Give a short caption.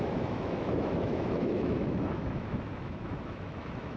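A vehicle driving on a gravel dirt road: a steady rumble of tyres on gravel, mixed with wind noise.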